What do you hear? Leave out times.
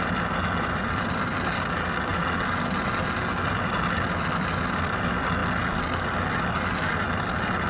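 Jeweller's soldering torch flame hissing steadily as it heats sterling silver to flow the solder at a joint.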